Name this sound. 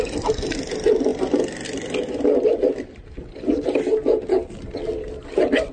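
draining water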